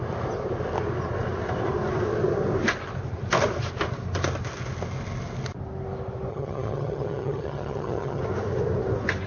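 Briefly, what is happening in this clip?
Skateboard wheels rolling on asphalt throughout, with sharp clacks of the board striking the pavement several times, mostly in quick pairs.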